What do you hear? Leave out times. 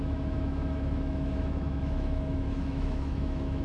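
Cat 308E mini excavator's diesel engine and hydraulics running steadily as heard from inside the cab, a low drone with a steady whine.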